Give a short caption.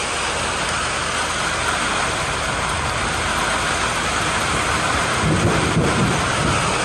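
Steady rush of water from a rain barrel's overflow pipe running hard onto gravel, mixed with heavy rain.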